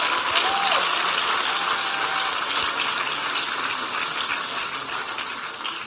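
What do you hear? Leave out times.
Audience applauding.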